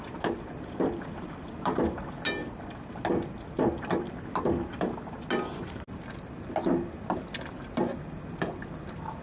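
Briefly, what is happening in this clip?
A metal ladle stirring a wok of vegetable stew.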